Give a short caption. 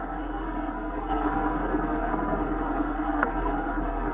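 Motorcycle engine running steadily at low speed, picked up by a cheap action camera mounted on the bike.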